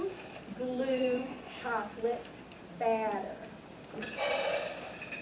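A woman's voice in short phrases with no clear words, then about a second of rustling near the end.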